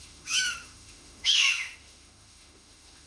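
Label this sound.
kitten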